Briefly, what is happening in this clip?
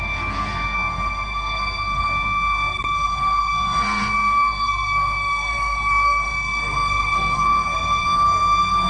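Emergency vehicle siren passing close by.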